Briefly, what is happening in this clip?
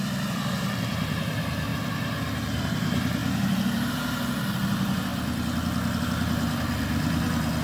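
Turbo-diesel V8 of a Toyota LandCruiser 76 Series crawling over a rutted dirt track at low revs.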